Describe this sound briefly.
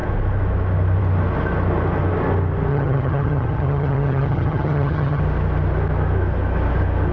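Motor yacht's engines running at idle: a steady low drone.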